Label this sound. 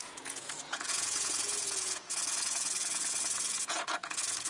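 sander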